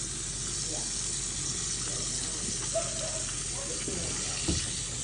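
Kitchen sink faucet running steadily, its stream splashing onto a wet capuchin monkey and into the sink basin.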